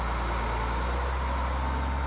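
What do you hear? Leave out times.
International Harvester 1466 tractor's turbocharged six-cylinder diesel engine, heard from inside the cab.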